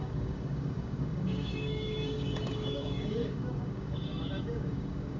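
Busy roadside din of traffic and background voices. A high-pitched vehicle horn sounds for about two seconds about one and a half seconds in, then gives a second short toot.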